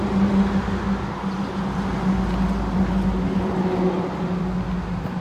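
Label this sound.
engine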